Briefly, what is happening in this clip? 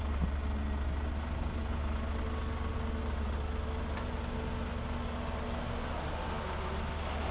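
Heavy diesel engines of a Caterpillar crawler excavator and the dump truck it is loading, running steadily with a deep, unbroken drone and a steady hum above it.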